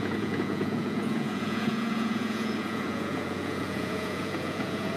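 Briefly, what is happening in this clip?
Diesel engines of a crawler dozer and a skid-steer loader running steadily while they push and spread dirt.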